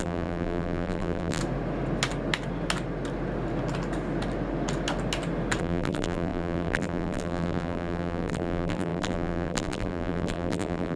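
Keystrokes on a computer keyboard, irregular clicks while a long password is typed in. Under them runs a steady machine hum.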